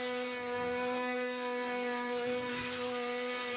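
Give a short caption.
Small two-stroke .46 nitro glow engine of an RC pylon racer running steadily at high revs.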